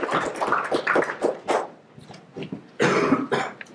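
Audience applause thinning out and dying away over the first two seconds, then a single short cough about three seconds in.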